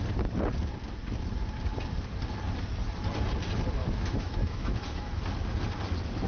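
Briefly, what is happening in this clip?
Steady low rumble of an open-sided shuttle cart rolling along a paved path, with wind buffeting the microphone as it moves.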